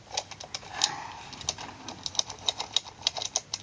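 Quick, irregular clicking of the hard plastic cap and flaps on a Spin Ice candy toy being worked by hand, several clicks a second.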